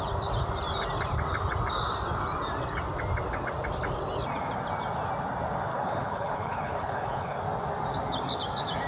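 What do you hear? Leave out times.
Outdoor dawn chorus.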